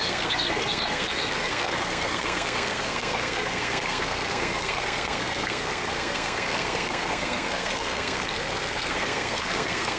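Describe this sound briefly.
Steady rushing hiss of open-air ambience, with a few faint high chirps scattered through it.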